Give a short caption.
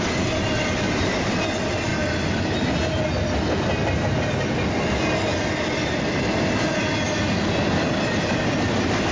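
Intermodal freight train's cars rolling past, loaded with highway trailers and double-stacked containers: a steady rumble and clatter of steel wheels on the rails, with a continuous high squeal from the wheels.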